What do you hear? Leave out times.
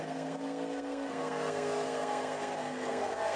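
Holden Commodore ute's V8 held at high revs through a burnout, the rear tyres spinning and squealing against the pad. The engine note sags and climbs back several times.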